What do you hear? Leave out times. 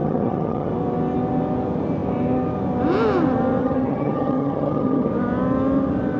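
Motorcycle engines running at a steady cruising pace in a large group ride.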